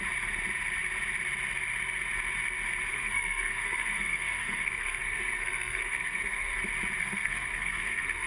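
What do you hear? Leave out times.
Two-barrel-carburetted V8 sprint car engine running at racing speed, heard as a steady, loud drone from inside the car.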